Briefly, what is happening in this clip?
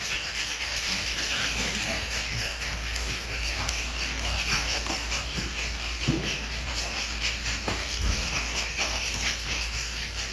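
American bully puppies and an adult dog playing, with a few short faint dog sounds over a steady background hiss and low hum.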